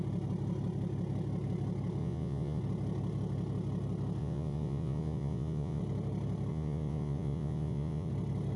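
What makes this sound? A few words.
diesel engine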